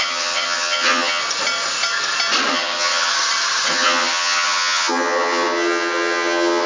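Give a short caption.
Nickel Plate Road 765, a 2-8-4 Berkshire steam locomotive, chuffing steadily as it pulls its train.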